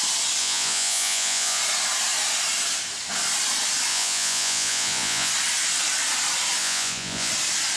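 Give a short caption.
Union Pacific 844, a 4-8-4 steam locomotive, venting steam in a loud, steady hiss.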